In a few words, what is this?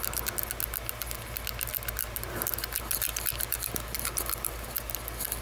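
tongue ring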